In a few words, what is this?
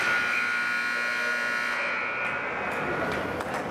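horn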